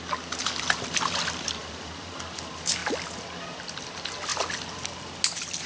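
Small irregular splashes and drips of water in the shallows, starting about half a second in: a hooked trout thrashing at the surface as it is reeled in to the shore.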